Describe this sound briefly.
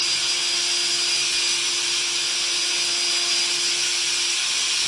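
DeWalt cordless drill running steadily as a larger bit bores out pilot holes in drywall to take butterfly wing-nut anchors.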